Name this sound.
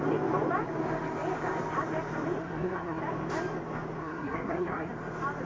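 radio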